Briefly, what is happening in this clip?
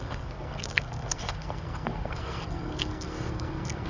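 A person chewing and biting into food (boiled pork and raw vegetables), with crunches and sharp wet clicks that come in clusters, over a low steady hum.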